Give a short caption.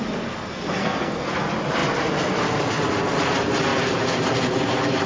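Boeing 777 jetliner's engines passing low on its landing approach.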